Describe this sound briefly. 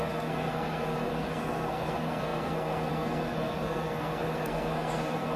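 Steady hum and hiss inside the Soyuz MS-09 crew capsule, carried over the onboard audio feed during the third-stage engine burn, with a few constant low and middle hum tones and no change in level.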